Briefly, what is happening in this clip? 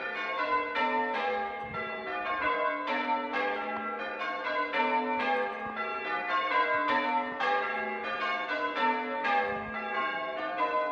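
Ring of six church bells, tenor about 8¾ cwt tuned to G, rung full-circle in changes: a continuous, evenly spaced stream of strikes with the pitches following each other in shifting order.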